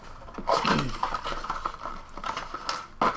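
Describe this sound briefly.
Trading card blaster box being opened by hand and its packs handled: crinkling and tearing of plastic wrap and packaging, with a few sharp snaps.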